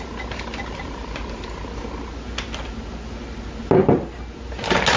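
A glass measuring cup knocks down sharply on the stone-look countertop about four seconds in, after a few quiet seconds with faint ticks. Near the end the plastic zip-top bag rustles and crinkles as it is handled.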